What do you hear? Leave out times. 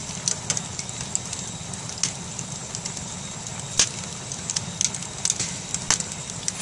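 Wood fire crackling: irregular sharp pops and snaps over a soft steady hiss.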